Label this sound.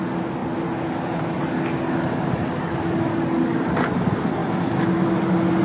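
car engine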